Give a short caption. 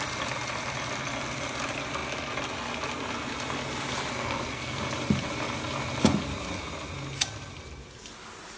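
1947 Atlas 12"x36" metal lathe running under power, its motor, belts and change-gear train turning with a steady mechanical running noise and low hum.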